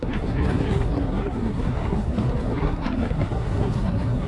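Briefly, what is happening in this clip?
Heavy wind buffeting the microphone on a moving boat, over the rush of the boat and water.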